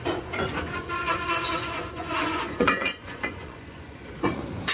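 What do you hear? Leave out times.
Metal lathe turning a mild-steel truck rim plate, the cutting tool squealing on the steel as it cuts.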